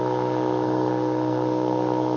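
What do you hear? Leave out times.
400 W oscillating knife of a CNC gasket cutting machine running as it cuts 10 mm silicone gasket sheet: a steady hum with many overtones.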